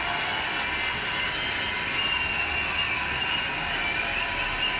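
A steady, even hiss with no distinct events.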